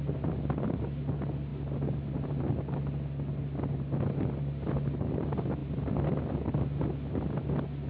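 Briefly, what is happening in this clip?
The ferry's twin Scania DI13 diesel engines drone steadily under way at speed, a constant low hum. Wind buffets the microphone in rough gusts over the rush of the wake.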